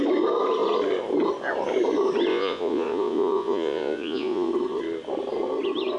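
Venezuelan red howler monkey (Alouatta seniculus) howling: a long, rough, unbroken howl, with a few short bird chirps over it.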